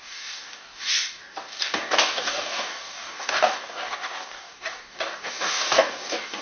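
A Yorkshire terrier wriggling and rolling on a small fabric rug, then scrambling to its feet. Fur and paws make irregular rustling and soft scuffing against the rug, with a short hiss about a second in.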